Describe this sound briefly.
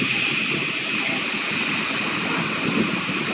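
Vehicles running on a wet, flooded road, with a steady hiss and a couple of faint knocks.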